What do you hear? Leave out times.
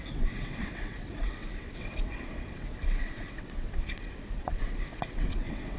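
Wind rumbling on the microphone, with faint rustling and a few sharp clicks.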